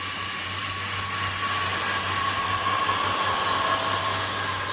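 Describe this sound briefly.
Bombardier AGC regional multiple-unit train pulling out and running past at close range.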